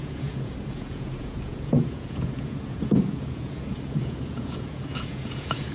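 Knife and fork cutting down through a stack of pancakes onto a plate: two soft knocks about a second apart, with a few faint taps, over a low steady hum.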